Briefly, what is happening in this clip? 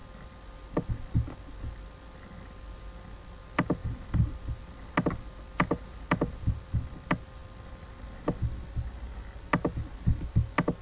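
Computer mouse and keyboard clicking irregularly, in quick runs of a few clicks with short pauses, over a faint steady hum.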